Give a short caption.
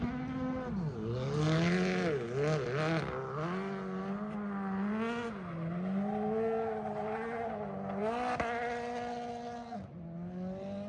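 Car engine held at high revs during drifting and donuts, its pitch swinging up and down as the throttle is worked, with tires squealing.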